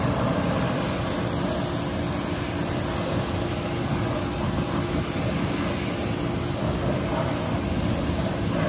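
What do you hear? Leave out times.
Pressure washer running, its jet spraying the foam-covered front wheel and tyre of a motorcycle to rinse off the wheel cleaner: a steady hiss of water over a steady motor hum, starting suddenly.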